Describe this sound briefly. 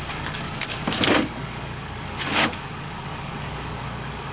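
An engine running steadily with a low hum.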